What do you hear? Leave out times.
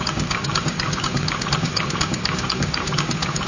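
Scratch-built twin-cylinder model of an Armstrong hydraulic engine running on compressed air: a steady, rapid chatter of exhaust puffs and moving parts, even in speed throughout.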